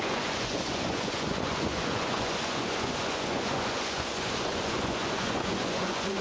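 Steady wind noise on the microphone over the rush of water along the hull of a moving tour boat.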